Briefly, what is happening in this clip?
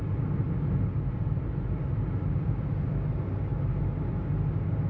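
Car driving along a road.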